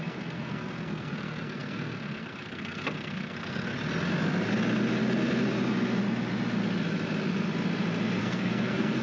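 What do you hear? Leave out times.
TYM T474 compact tractor's diesel engine running as it pulls a box blade through grass.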